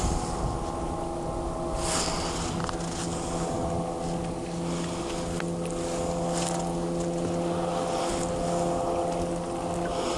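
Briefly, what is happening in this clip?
A steady engine drone holding an even pitch, under low wind rumble on the microphone.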